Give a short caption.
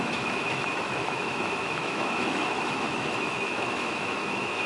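ZSF30 concrete reclaimer running as it washes and separates sand and gravel out of waste concrete. The machine noise is steady, with a constant high whine over it.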